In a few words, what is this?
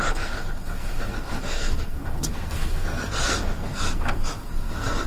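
breathing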